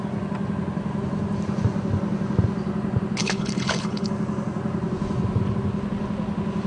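A steady engine hum, with a short splash in the water about three and a half seconds in.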